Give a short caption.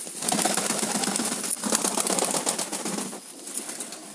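A flock of Hungarian Giant pigeons cooing and flapping their wings.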